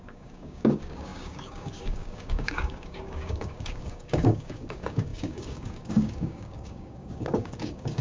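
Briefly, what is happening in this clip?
Ferrets scampering on a tiled floor: scattered light taps and patter of paws and claws.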